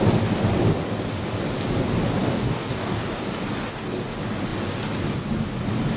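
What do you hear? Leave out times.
Thunderstorm.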